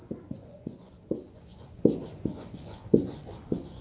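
Marker pen writing on a whiteboard: a run of about a dozen short, faint strokes and taps as words are written.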